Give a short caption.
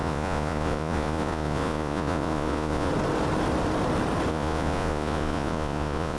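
Porsche 911 GT3 flat-six engine at full speed, heard from on board under heavy wind and road noise.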